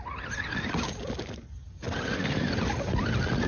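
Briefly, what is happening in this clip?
RC scale crawler, a Traxxas TRX4-style Land Rover Defender 110, driving through snow: the small electric motor and gears whine, wavering up and down with the throttle, over the crunch of the tyres in snow.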